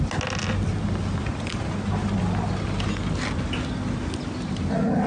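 Metal livestock ear tattoo plier being loaded with digit blocks: a sharp cluster of metallic clicks about half a second in, a single click near two seconds, then fainter handling ticks. Near the end a short animal call.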